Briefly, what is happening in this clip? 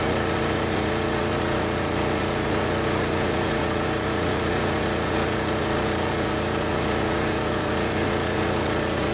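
Military diesel generator engine running steadily and evenly right after starting, with its spark arrestor removed from the exhaust; it runs without the bogging and crackling that the arrestor's back pressure caused.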